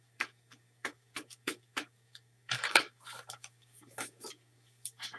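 A rubber stamp dabbed again and again onto an ink pad to load it with ink: quick light taps, about three a second.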